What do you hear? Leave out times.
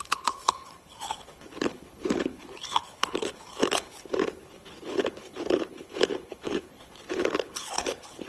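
Clear ice frozen on a wooden popsicle stick being bitten and chewed.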